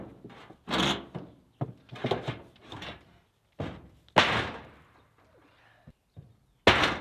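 Irregular knocks and thuds from an old wooden shed being pulled apart, with three heavier bangs: about half a second in, just past halfway, and near the end.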